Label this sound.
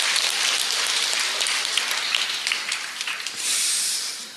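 audience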